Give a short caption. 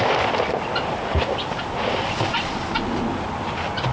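Wood chips dumped from a plastic tub and scuffed about on a shelter floor.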